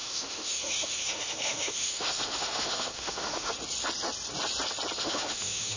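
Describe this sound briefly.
Water spraying hard from a hose nozzle, hosing mud off RC trucks.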